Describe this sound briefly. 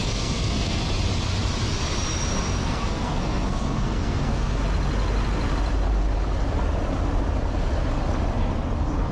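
Steady, loud rumble of a passing vehicle in city street traffic, heavy in the low end.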